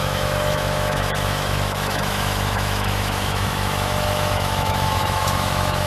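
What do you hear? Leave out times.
Allis-Chalmers crawler tractor's engine running steadily as the loader crawler drives and turns on its tracks.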